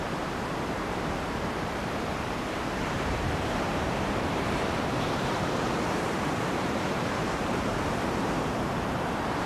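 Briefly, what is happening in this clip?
Steady wash of ocean surf mixed with wind.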